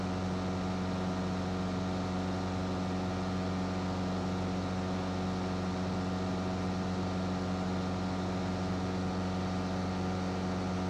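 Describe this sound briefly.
Light aircraft's piston engine and propeller running at a steady cruise setting, a constant drone heard from inside the cockpit, with rushing airflow beneath it.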